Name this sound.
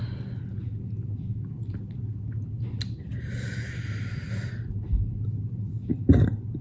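person breathing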